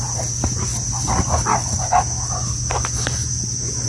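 Steady high-pitched drone of insects in a grass pasture, with soft rustling through the grass and a brief louder knock about two seconds in.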